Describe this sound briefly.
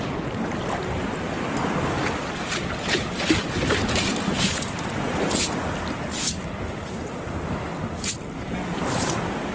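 Shallow seawater sloshing around a long-handled stainless steel sand scoop as it digs, is lifted full of shingle and shells and is shaken to sift.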